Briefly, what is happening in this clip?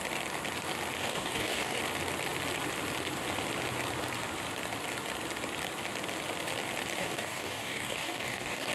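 Steady ambient outdoor noise: an even hiss with dense, fine crackling.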